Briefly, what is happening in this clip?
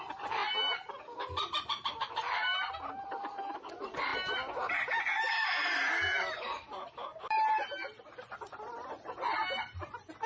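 Fancy bantam chickens clucking and calling.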